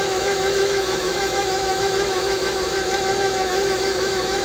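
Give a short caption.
KitchenAid Professional 5 Plus stand mixer running steadily on low speed, its motor giving a constant, slightly wavering hum as the flat beater churns chocolate cake batter in the steel bowl.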